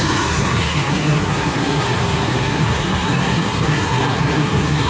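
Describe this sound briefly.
Caterpillar crawler excavator's diesel engine running steadily, with the rattle and clank of its steel track chains working in wet sand.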